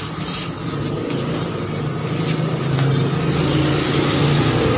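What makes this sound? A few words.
engine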